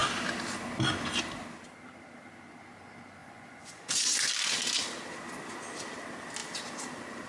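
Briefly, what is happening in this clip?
Metal bench scraper cutting through soft bread dough and tapping on a silicone baking mat in a run of sharp clicks.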